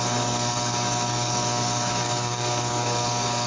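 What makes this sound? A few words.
welding arc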